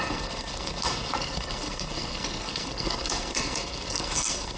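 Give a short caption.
Scattered sharp clicks and taps of a screwdriver on metal as screws are worked out of a motorcycle throttle body's fuel rail.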